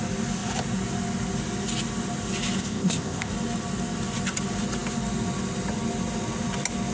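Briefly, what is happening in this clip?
A steady electric machine hum, with a few faint clicks and taps scattered through it.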